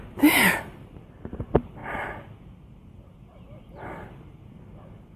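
A person breathing hard while climbing a steep trail: one loud gasping breath about half a second in, a couple of sharp knocks, then slower heavy breaths about every two seconds.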